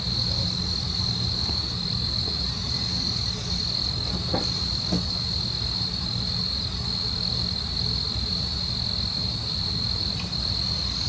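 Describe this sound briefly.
Crickets chirring in a steady, high-pitched trill, over a low steady hum.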